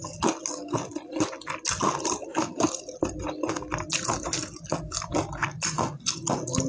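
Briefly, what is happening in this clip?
Close-miked eating of crispy deep-fried catfish (lele krispy): irregular crisp crunching bites and wet chewing, with sharp cracks of the fried skin scattered throughout.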